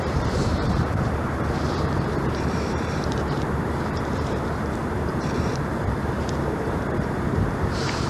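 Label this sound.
coin rubbing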